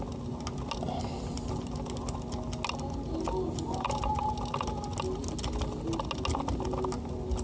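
Rapid, irregular metallic clicking and scraping of a city rake worked in and out of the pin-tumbler cylinder of a Master Lock Titanium Series steering wheel lock, under tension from a tension wrench, as the pins are raked to set. A steady low hum runs underneath.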